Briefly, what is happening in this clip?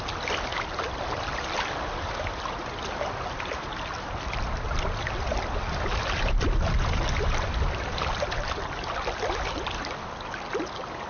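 Steady hiss with a gurgling, crackling texture, typical of a dental suction line.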